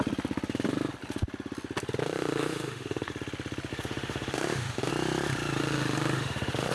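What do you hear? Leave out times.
KTM enduro dirt bike engine running, with throttle blips and short rising revs as the bike is ridden up a small rock ledge.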